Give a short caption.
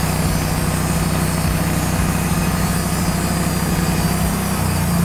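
Wood-Mizer LT15 portable sawmill's engine running steadily.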